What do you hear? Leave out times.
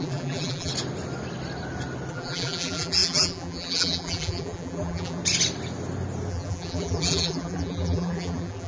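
A flock of parakeets calling from the treetops.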